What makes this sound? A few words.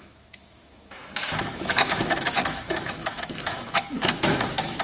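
electric screwdriver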